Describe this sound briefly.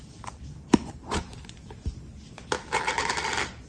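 A white plastic cream cheese tub being handled and opened: a few light plastic clicks and taps.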